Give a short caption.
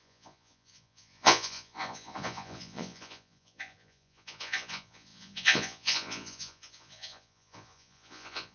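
Metal parts of an electric t-shirt heat press being handled while it is taken apart: clinks, knocks and rattles of the steel frame and control box. They come in several short bursts with pauses between.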